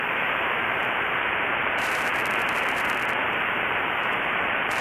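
Steady receiver hiss and static from a SoftRock 80/40 software-defined radio tuned to 80-metre lower sideband, with no station transmitting. The receive filter, set to about 3 kHz, cuts the hiss off sharply above that.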